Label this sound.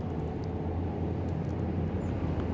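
monkey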